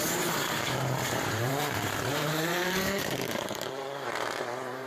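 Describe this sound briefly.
Audi quattro S1-style rally car accelerating hard past, its engine pitch rising steeply and dropping back at each of several gear changes.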